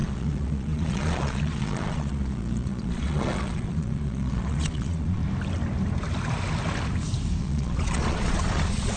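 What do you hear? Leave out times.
Shallow seawater splashing and dripping as wet sand and water are scooped up and tossed.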